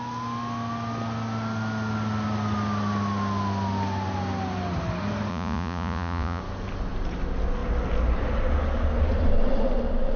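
A steady low mechanical hum with a whining tone that glides up and then back down over about five seconds, followed by a rushing, wind-like noise that swells and grows louder toward the end.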